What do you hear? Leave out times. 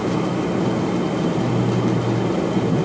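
Cabin noise of a Boeing 747-400 taxiing, heard from a window seat over the wing.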